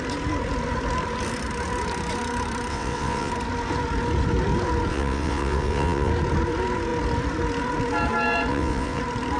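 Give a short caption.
Wind noise buffeting the microphone of a road bike riding along a country road, with tyre and road noise beneath and a faint steady hum.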